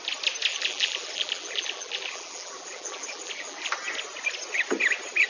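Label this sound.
birds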